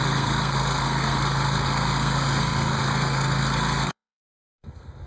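Engine running steadily with a low hum under an even hiss as a pickup-mounted boom sprayer sprays. It cuts off abruptly about three and a half seconds in, and a much quieter background follows a moment later.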